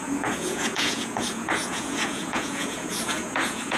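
Chalk writing on a chalkboard: irregularly spaced, sharp taps and short scrapes as letters are chalked on, fairly faint.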